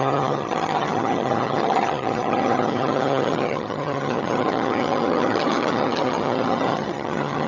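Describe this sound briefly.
Diesel engine of a JCB 3DX backhoe loader running under load while its front bucket pushes brush and soil. The engine note rises and falls as the throttle comes up and eases off.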